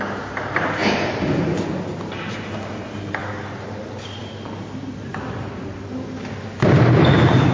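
Scattered taps and pings of a celluloid table tennis ball on tables and bats, with echo from a large hall. About seven seconds in, a sudden loud burst of noise cuts in and then slowly dies away.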